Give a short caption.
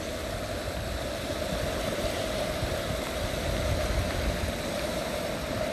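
Steady rush of a fast-flowing stream.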